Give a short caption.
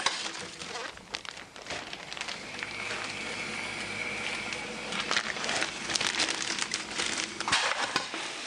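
Mushroom substrate wet-bagging machine cycling through fills: pneumatic cylinders snap its square knife valves open and shut, and pelletized substrate and water drop into plastic grow bags.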